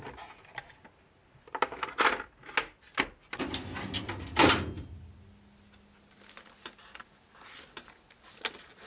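Black metal filing cabinet drawer being handled and pulled open: scrapes and clicks, then a loud metal clunk about four and a half seconds in. A few light clicks follow near the end as the hanging file folders inside are handled.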